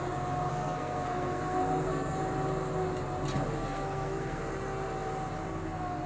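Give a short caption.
Rear-loader garbage truck running, heard from its back loading step.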